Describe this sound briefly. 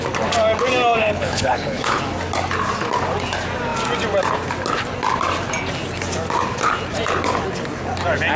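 Background voices of players and spectators talking, with frequent short, sharp pops of pickleball paddles striking hard plastic balls scattered throughout, over a low steady hum.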